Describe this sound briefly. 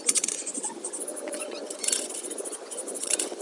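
Rapid high-pitched chirping in the background, with a few light clicks and scrapes.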